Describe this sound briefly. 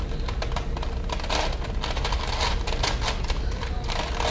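Plastic clicking and clacking of a many-layered Rubik's-type puzzle cube being turned by hand, faint, in quick irregular runs with short pauses.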